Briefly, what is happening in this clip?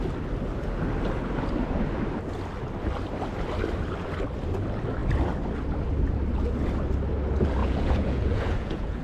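Sea kayak being paddled through choppy sea water: paddle blades dipping and splashing, water slapping against the hull, with wind buffeting the microphone at times.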